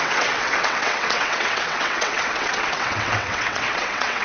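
A large audience clapping, the applause gradually fading.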